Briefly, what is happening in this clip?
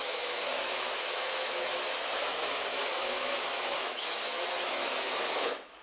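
AR Drone 2.0 quadrotor flying on its three remaining rotors after a total loss of one rotor.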